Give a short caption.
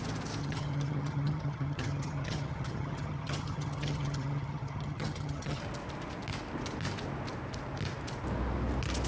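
A soccer ball kicked one-touch against a wall.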